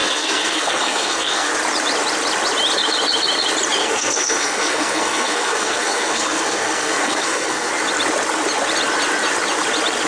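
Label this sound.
bird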